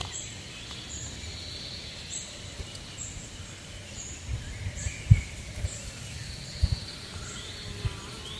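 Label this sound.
birds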